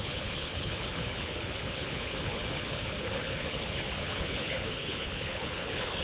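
Steady rushing noise of fast-flowing floodwater, even and unbroken throughout.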